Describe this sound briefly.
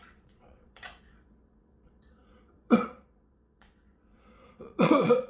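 Metal spoon clicking against a ceramic bowl with small eating sounds.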